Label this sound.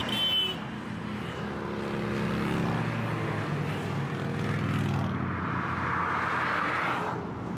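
traffic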